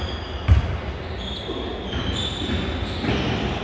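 Basketball bouncing on a gym floor, with one loud thump about three-quarters of a second in, over the noise of a large hall. Short high squeaks come and go.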